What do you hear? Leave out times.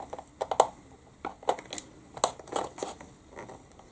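Small clicks, taps and rattles of a plastic 1/16-scale RC truck body and small hand tools being handled as the body is screwed back on.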